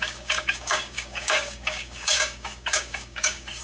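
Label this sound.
chainsaw crankshaft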